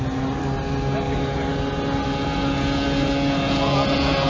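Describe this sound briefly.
Racing outboard engine on a hydroplane running at a steady speed, growing slightly louder.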